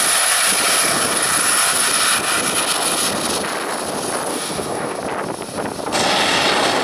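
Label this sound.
jet aircraft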